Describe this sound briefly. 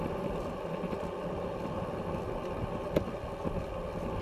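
Wind rush and tyre noise from a road bicycle riding at speed: a steady rushing noise with occasional sharp clicks and knocks.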